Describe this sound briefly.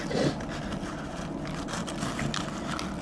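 Person biting into a sev-topped dahi kachori: a few sharp crisp crunches of the fried shell and sev.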